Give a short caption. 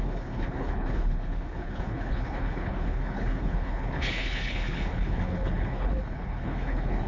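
Kirovets K-700A tractor's diesel engine running steadily under load, heard from inside the cab.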